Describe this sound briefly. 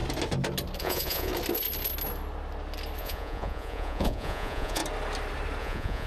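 Steel recovery chains and hooks clinking and rattling as they are handled in a tow truck's equipment compartment.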